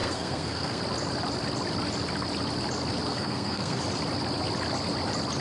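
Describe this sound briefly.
Steady, even hiss with a constant faint high-pitched whine and a low hum underneath; no separate tool or impact sounds stand out.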